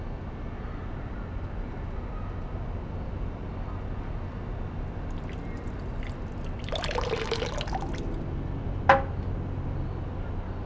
koishikawa korakuen gardens, tokyo - shishi-odoshi
bamboo tubes, water flow, garden closed